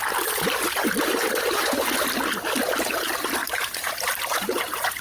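Water splashing, trickling and gurgling in a shallow plastic kiddie pool stirred by a wet dog and a person sitting in it, a busy run of small splashes and drips.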